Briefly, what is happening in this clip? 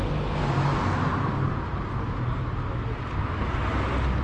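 Street traffic.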